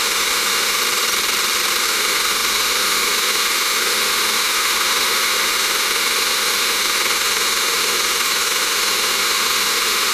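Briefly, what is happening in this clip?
Metal lathe running steadily while a boring tool cuts the centre hole and bearing seat of a spinning PVC wheel blank: an even, unbroken hiss-like machine noise.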